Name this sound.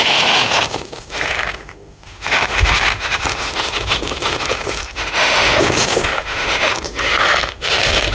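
pouring corn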